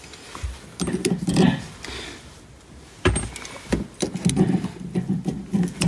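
Light metallic clinks and scraping as loose steel parts are handled at the exposed upper shock absorber stud, with scattered sharp clicks and some rustling handling noise.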